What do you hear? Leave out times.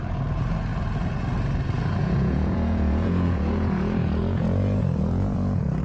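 Small gas engines of minibikes and a go-kart revving hard in a run of fly-bys, the engine note climbing as each one accelerates past, with abrupt cuts from one pass to the next.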